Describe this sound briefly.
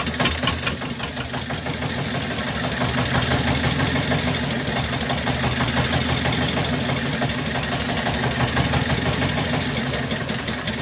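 A boat engine running steadily, a fast even throb that swells a little in loudness now and then.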